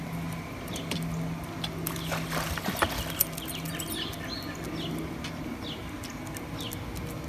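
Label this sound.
dog splash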